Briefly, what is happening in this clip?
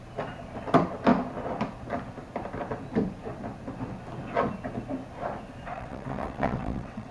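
Hands handling and opening a cardboard monitor box: an irregular run of cardboard scrapes, rustles and taps.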